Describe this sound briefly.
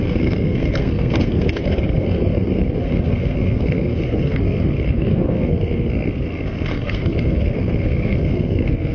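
Mountain bike descending a dirt trail at speed: steady wind rush on the microphone over the rolling noise of knobby tyres and the rattle of the bike, with occasional knocks from bumps.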